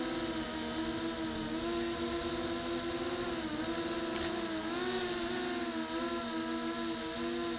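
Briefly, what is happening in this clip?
Quadcopter's four brushless motors and propellers whining in flight, heard from its onboard camera.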